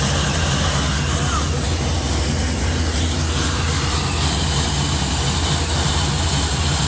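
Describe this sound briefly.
Supercharged V8 of a burnout Chevelle idling steadily while its power steering system is topped up with fluid.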